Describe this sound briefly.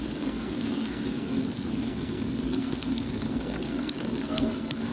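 Heavy rain pouring steadily, with many sharp ticks of raindrops striking the Garmin VIRB action camera, over a steady low hum.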